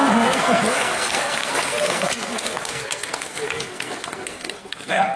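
Theatre audience clapping with crowd voices, the applause thinning out over a few seconds; a man's voice comes back in near the end.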